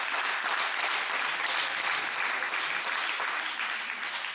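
Spectators applauding in a sports hall, a dense patter of clapping that gradually dies down near the end.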